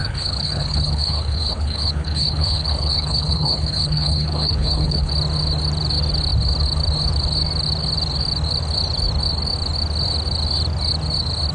Soundscapes > Nature
Windy conditions with rooster sound